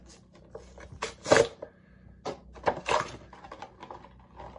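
Clear plastic blister packaging of a toy being handled and pulled open: a series of crinkles and sharp plastic cracks, the loudest about one and a half seconds in and more around the three-second mark.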